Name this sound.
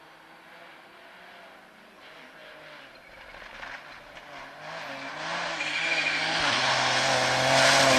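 rally car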